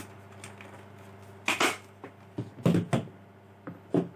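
Clicks and rattles of plastic plugs and cable being handled and fitted together: a plug-in power meter, a power strip and a servo motor's power cord. There are a few clusters of clicks, with one sharp click a little after four seconds.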